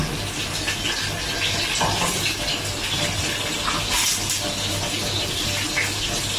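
Metal spoon stirring and scraping chopped chicken sisig and onions in a nonstick pot, with a few light clinks against the pot, over a steady low hiss.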